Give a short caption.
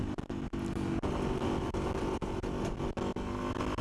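Yamaha XT250's single-cylinder four-stroke engine pulling steadily at a fairly even pitch while the bike lane splits past traffic at speed. Wind rushes over the helmet-mounted microphone.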